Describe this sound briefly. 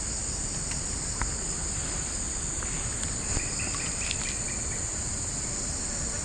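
Steady, high-pitched insect chorus, a continuous chirring from crickets or similar insects in the streamside vegetation.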